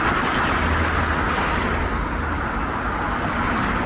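Road traffic on a multi-lane street: a steady wash of engine and tyre noise with a low rumble, swelling briefly as a vehicle passes about a second in.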